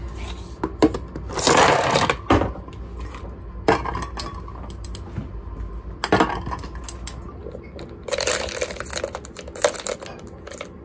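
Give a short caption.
Dishes and cutlery being handled: irregular clinks and clatters.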